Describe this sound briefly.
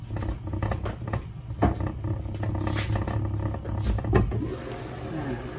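Pan of shark fin melon stir-fry simmering and sizzling on the stove.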